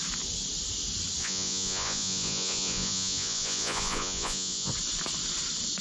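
Steady high insect chorus, with footsteps crunching irregularly through dry leaf litter starting about three and a half seconds in.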